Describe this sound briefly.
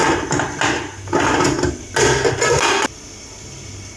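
Aluminium lid clattering and scraping as it is set on a large aluminium cooking pot, a quick run of metallic clanks.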